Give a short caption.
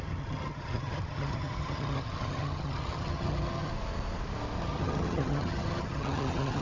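Motorcycle engine running under way with heavy wind noise buffeting the onboard microphone.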